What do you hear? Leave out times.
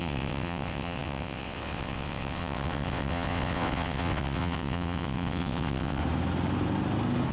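Scania V8 truck engines accelerating hard, the engine note climbing repeatedly as each truck pulls up through its gears.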